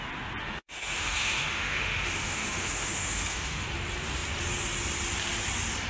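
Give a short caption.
Gasoline grass trimmer's small engine running, its note breaking off and coming back again and again, over steady road-traffic noise.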